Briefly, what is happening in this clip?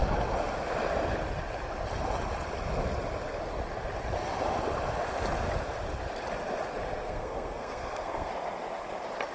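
Wind gusting on the microphone with a low rumble, over small waves lapping on a stony shore.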